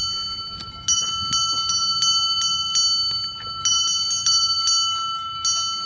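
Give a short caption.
Cowbell on a grazing cow's collar clanging in irregular clusters of strikes, each leaving a steady high ring.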